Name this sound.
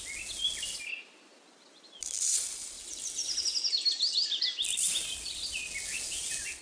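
pouring sand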